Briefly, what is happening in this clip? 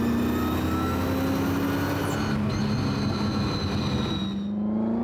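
Twin-turbo, supercharged Ford Coyote V8 of a roughly 1,000 whp Mustang accelerating hard.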